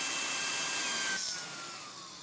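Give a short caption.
Loud hiss of compressed air from a blow gun aimed at a tin can turbo jet engine's rotor wheels.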